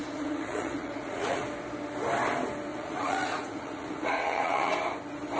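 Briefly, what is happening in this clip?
DEK Horizon 265 solder-paste stencil printer running an automatic print cycle: a steady hum under repeated clicks, knocks and short noisy bursts from its moving mechanism.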